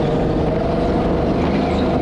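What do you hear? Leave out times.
A go-kart running at speed, heard onboard.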